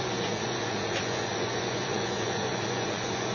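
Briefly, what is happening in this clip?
Steady hiss of a glass lampworking torch flame over a constant low hum.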